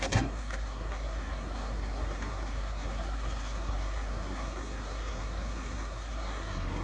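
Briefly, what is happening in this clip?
John Deere 4620's six-cylinder diesel engine running steadily as the tractor works its loader and grapple.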